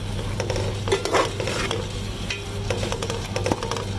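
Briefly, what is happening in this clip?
Raw beef mince sizzling as it browns in oil in a metal pot, with a metal spoon stirring and scraping against the pot.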